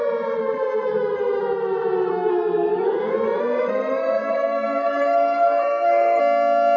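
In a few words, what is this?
siren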